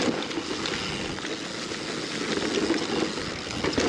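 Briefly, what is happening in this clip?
Mountain bike riding down a rocky, rooty enduro trail. Tyre noise and the rattle of chain and frame run on without a break, with many small knocks as the wheels hit rocks and roots.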